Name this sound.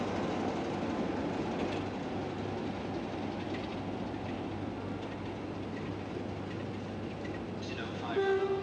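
diesel locomotive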